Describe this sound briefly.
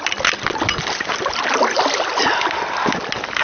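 A hooked steelhead splashing at the surface as it is played toward a landing net, several sharp splashes over the steady rush of the flowing creek.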